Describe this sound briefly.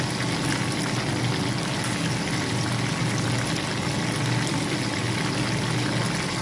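Chicken wings frying in hot oil in a pan: a steady sizzle with fine crackles, over a steady low hum.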